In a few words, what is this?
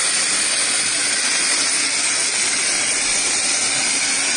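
aerosol spray can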